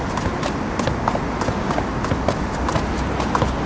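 Brisk footsteps, about three to four steps a second, each a short sharp click, over a faint low background hum.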